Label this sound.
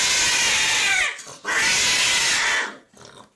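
cat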